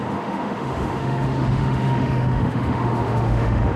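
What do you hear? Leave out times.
Ride noise on an electric motorcycle in city traffic: a low rumble of road and traffic.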